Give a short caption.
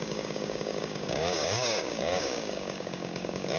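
Two-stroke chainsaw cutting into the trunk of a large tree being felled.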